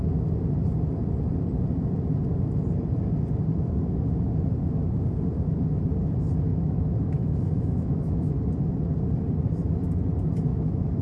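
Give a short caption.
Steady cabin noise inside an Airbus A350-900 in flight: a constant, deep rumble of airflow and its Rolls-Royce Trent XWB engines.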